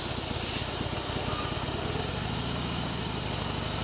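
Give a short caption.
Harley-Davidson 2009 Night Train's V-twin, bored out to 103 cubic inches with a Stage II big bore kit, running as the bike rolls slowly.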